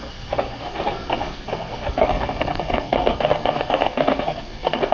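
Irregular crackle and scratching from an audio amplifier's speaker, picking up a laser pointer's beam through a solar cell wired to its input, like a needle on a record. It comes in rough bursts that grow denser partway through.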